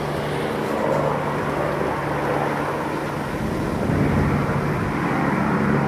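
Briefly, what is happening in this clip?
Helicopter flying overhead: a steady rotor and engine hum that swells and fades slowly.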